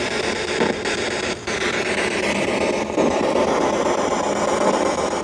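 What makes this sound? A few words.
radio static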